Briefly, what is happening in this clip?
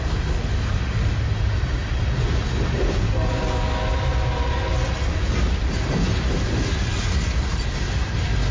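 Freight train of open hopper cars rolling past, a steady heavy rumble of wheels on rail with clacks at the rail joints.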